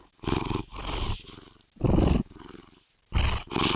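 Domestic cat purring close to the microphone, in pulsing stretches that come and go with each breath in and out, with short pauses between them.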